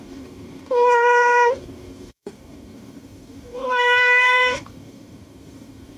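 A cat meowing twice, each meow about a second long and held at a steady pitch, the two about three seconds apart.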